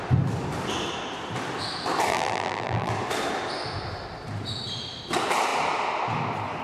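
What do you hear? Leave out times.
A squash rally: the rubber ball smacked by rackets and hitting the court walls in quick succession, each hit ringing around the enclosed court, with a few heavier thuds. Short high squeaks of players' shoes on the wooden floor come between the hits.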